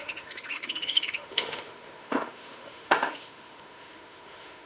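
A flock of budgerigars chattering: a fast, clicky warble for the first couple of seconds, then three short sharp calls, the last the loudest, before the flock quiets down.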